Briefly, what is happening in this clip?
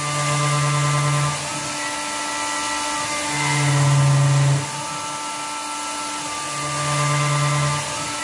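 DIY CNC mill's high-speed spindle driving an 8 mm four-flute end mill at 18,000 RPM through a roughing cut in aluminium, with a steady whine.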